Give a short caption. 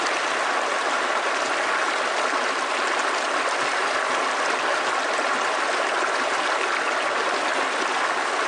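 Shallow creek running over rocks: a steady, even rush of flowing water.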